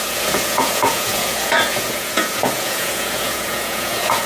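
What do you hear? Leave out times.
A wooden spoon stirring food frying in a metal pot, over a steady sizzle.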